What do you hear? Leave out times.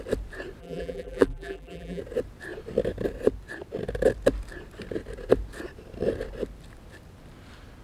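Knife blade shaving thin curls off a dry stick, a steady run of short carving strokes while making a feather stick. After a pause, the knife spine is scraped hard down a ferrocerium rod several times to throw sparks onto tinder.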